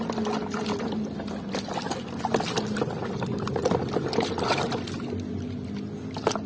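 A hand swishing and scrubbing a plastic toy pistol in a plastic tub of foamy soapy water: continuous irregular splashing and sloshing, with a few sharper splashes near the end.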